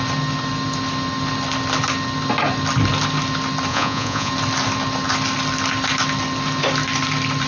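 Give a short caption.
Scattered light clicks and rustles of a steel lathe chuck being unwrapped from a plastic bag and turned over in the hands, over a steady low electrical hum.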